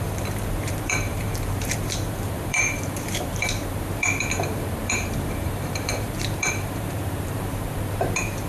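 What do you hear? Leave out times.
Metal tongs and kitchen scissors clinking against a ceramic plate while a cooked chicken thigh is cut up, with sharp clinks at irregular intervals.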